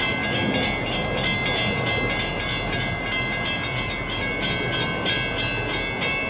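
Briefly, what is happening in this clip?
Grade-crossing warning bells ringing in a fast, even rhythm as a Metra diesel commuter train approaches.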